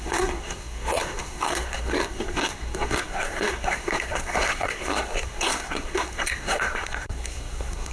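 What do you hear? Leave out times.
Close-miked eating sounds: chewing seafood.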